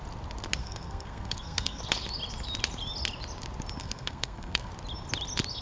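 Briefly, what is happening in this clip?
Wood fire crackling and popping in a small campfire grill, with birds chirping in short repeated phrases in the background.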